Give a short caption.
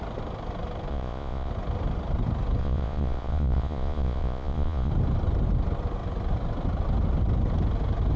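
Toyota Fortuner 4x4 driving slowly over a rough dirt track, heard through a bonnet-mounted camera.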